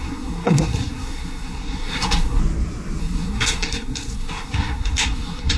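Workshop handling noises from working on a bicycle's handlebar and stem: one sharp knock about half a second in, then a string of light clicks and taps.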